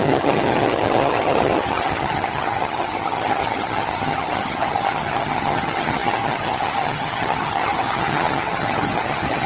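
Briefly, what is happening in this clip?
Sea waves breaking on a beach: a steady wash of surf.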